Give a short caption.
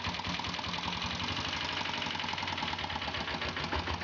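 Single-cylinder air-cooled diesel engine of a Royal Enfield Bullet converted to diesel, running steadily at idle with an even, rapid beat of firing strokes.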